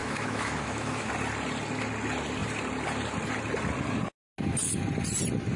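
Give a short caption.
Massey Ferguson 241 tractor's diesel engine running steadily in the distance, with an even low hum.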